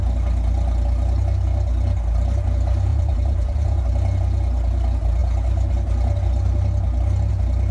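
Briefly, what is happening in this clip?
Rebuilt Chevy 292 inline-six with a mild cam running near idle, its exhaust heard through an old Flowmaster 40 muffler. It is running way too lean, with the idle mixture screw set far too rich-out.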